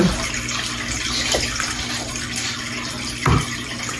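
Steady trickle of water from an aquarium, with a single sharp knock about three and a half seconds in.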